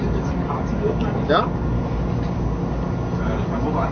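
Steady low running noise of an ICE high-speed train travelling on the line, heard from inside the driver's cab.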